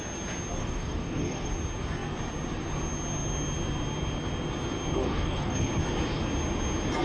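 WAP4 electric locomotive hauling an express train, approaching along the platform: a steady rumble and hiss that grows a little louder from about five seconds in.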